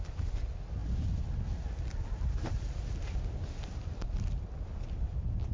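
Low, steady wind rumble on the microphone with faint scattered rustles and ticks, and one sharp click about four seconds in.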